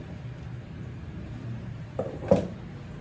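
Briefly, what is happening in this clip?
A few short knocks and clunks of a microwave oven's metal casing being handled.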